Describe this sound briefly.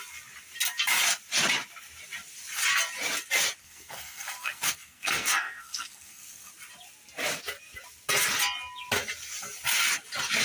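Metal shovels scraping and scooping through a heap of sandy soil mix, in irregular strokes with clinks of the blades on the ground.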